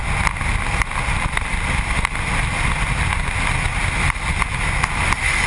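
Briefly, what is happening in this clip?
Steady wind rush and road roar on a camera mounted low on the front bumper of a Subaru WRX STi at track speed. Under it the car's turbocharged flat-four engine is faint, its pitch rising and falling now and then.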